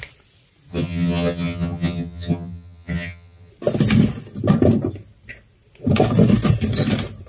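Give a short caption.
Cooked sushi rice being scraped and scooped out of a rice cooker's inner pot, the scoop scratching against the pot.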